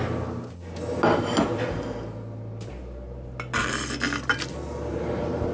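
Two sharp clinks of metal bowls a little over a second in. A few seconds later comes a short clatter as chopped strawberries are tipped from a stainless steel bowl into a saucepan.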